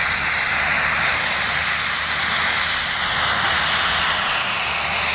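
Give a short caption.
Snowmaking gun blasting, a loud steady hiss of air and spray whose pitch seems to sweep slowly as it is passed.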